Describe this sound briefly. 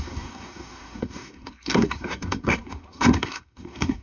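A cardboard shipping box being opened and handled.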